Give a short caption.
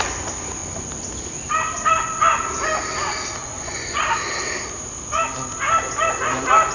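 A pack of beagles baying.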